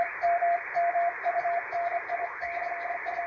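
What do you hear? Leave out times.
Hand-sent Morse code: a steady tone keyed in dots and dashes on a straight key, spelling out English plain-language text, heard as if on a shortwave receiver.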